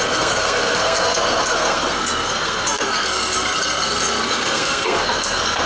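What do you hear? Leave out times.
Truck-mounted crane's engine running steadily, with a faint whine at times and several sharp clicks.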